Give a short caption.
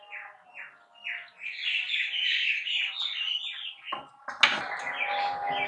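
Small birds chirping faintly in quick, repeated falling calls.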